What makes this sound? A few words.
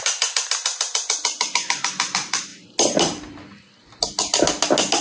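sieve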